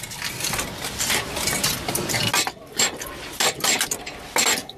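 Split firewood logs knocking against each other and clattering into a wire basket as they are pulled from a stacked woodpile. Soft handling at first, then a few sharp clunks in the second half.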